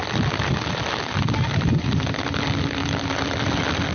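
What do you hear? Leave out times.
Steady rain falling on shallow floodwater, with many fine patters and gusty low rumbles.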